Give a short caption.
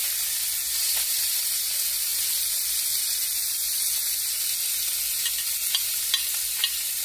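Fish fillets sizzling steadily in hot fat in a cast iron pan.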